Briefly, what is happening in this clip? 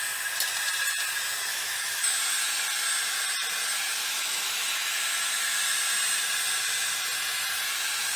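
Heat gun blowing: a steady hiss of hot air with a faint high whine from its fan. It is heating a sheet of plastic bottle stretched over chipboard to shrink it tight.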